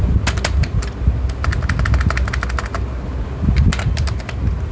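Computer keyboard typing: rapid key clicks in several irregular bursts as a folder name is typed, over a steady low hum.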